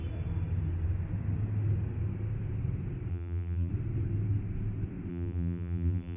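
City street traffic: a steady low rumble of vehicle engines, with a faint high tone near the end.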